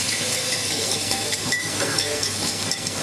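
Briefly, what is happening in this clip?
Thin strips of marinated pork sizzling in a hot non-stick frying pan, a steady hiss dotted with sharp clicks and pops.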